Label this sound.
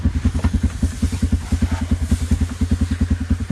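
engine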